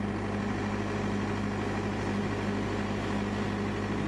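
A steady machine hum, like an engine running at constant speed, with an unchanging low drone and a faint higher tone.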